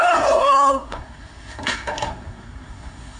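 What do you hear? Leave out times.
Skateboard clacking on concrete during trick attempts: a series of sharp pops and board slaps, spaced irregularly.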